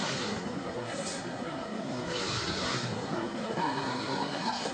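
Short hisses of compressed air from a Piab vacuum ejector, several times over a few seconds, as the robot's suction cup picks up and releases items. They sit over a loud, steady, rumbling background din. A steady tone sounds for about a second near the end.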